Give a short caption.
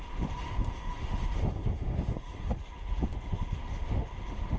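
Wind buffeting and road rumble picked up by a camera mounted low on a moving recumbent low racer bike, a loud continuous rumble jostled by small bumps, with a thin steady whine above it.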